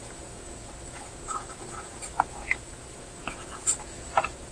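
Black dry-erase marker writing on a whiteboard: a scattering of faint, short squeaks and scratches as the tip strokes out letters.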